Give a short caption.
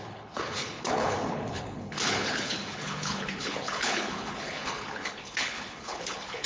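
Footsteps scuffing and splashing over a wet cave floor in shallow water, with irregular sharp knocks and scrapes.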